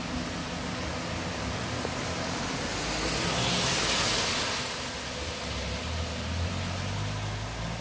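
City bus engine rumbling as the bus pulls away from the stop, over a steady hiss of rain and traffic on the wet road; the hiss swells briefly about three and a half seconds in, and the low rumble grows stronger in the second half.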